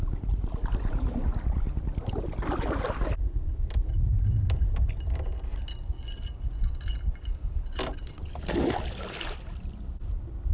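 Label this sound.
kayak paddle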